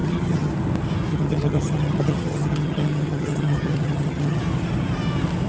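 City ambience heard from high above: a steady low hum of distant traffic, with indistinct voices of people close by.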